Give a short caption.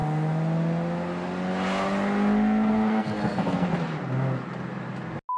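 Hyundai Accent's engine accelerating hard, heard from inside the cabin.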